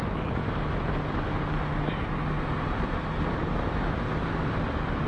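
Kawasaki Z650's 650 cc parallel-twin engine running steadily while riding, under a loud, even rushing noise, with a low hum that fades in and out.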